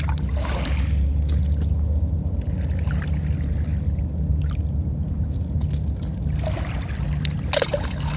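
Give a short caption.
Small waves lapping and washing over a pebble shore in calm sea water, with a few brief splashes.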